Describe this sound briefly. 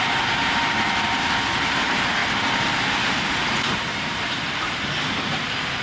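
Wickman six-spindle automatic bar lathe running, a steady mechanical drone of spindles and drives with coolant.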